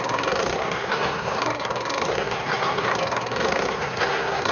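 Cable tool well drill rig running steadily on its engine, with the drill bit dropping and striking the ground in a slow rhythm, a faint knock about every second and a half.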